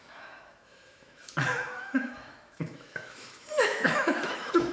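A man and a woman laughing together in repeated bursts, starting about one and a half seconds in.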